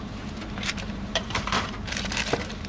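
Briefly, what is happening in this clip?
Bottles of Starbucks iced coffee being handled and set onto cooler shelves.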